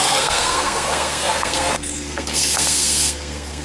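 Hissing noise with a few sharp clicks. The hiss falls away about two seconds in, comes back high and bright for under a second, then falls away again.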